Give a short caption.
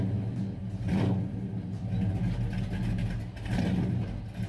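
1970 Chevrolet Nova's V8 running just after start-up.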